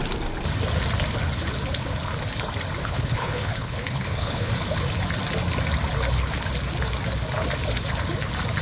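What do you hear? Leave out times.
Water jets from a revolving peacock-tail fountain nozzle spraying up and splashing down into the pool, a steady hiss of falling spray.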